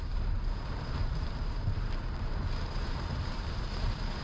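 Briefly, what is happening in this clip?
Heavy rain on a moving car and tyres on a wet highway, heard from inside the cabin, with a steady low road rumble.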